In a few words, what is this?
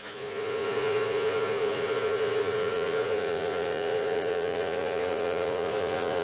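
outboard motor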